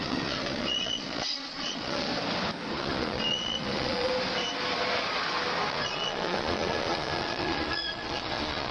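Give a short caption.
Amtrak Pacific Surfliner passenger train passing close by: a steady rolling rumble from the bilevel cars.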